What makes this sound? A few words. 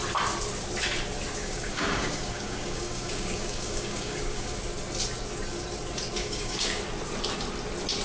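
shower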